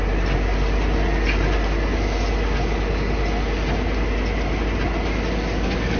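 Vehicle engine and tyres on a wet road, heard from inside the cab as a steady low rumble.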